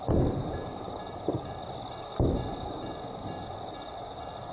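Distant firework shells bursting: three booms, the first and loudest just after the start, a smaller one about one and a half seconds in, and another strong one about halfway through, each trailing off in a rumbling echo.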